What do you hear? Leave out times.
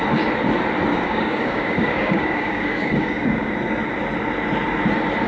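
Tram running along street track, heard from inside the front of the car: a steady rolling noise of wheels on rail with a constant whine held throughout.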